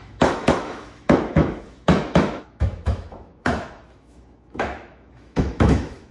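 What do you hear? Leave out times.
Hammer blows on a tapping block knocking luxury vinyl planks tight into their click-lock joints: a rapid, irregular series of sharp knocks.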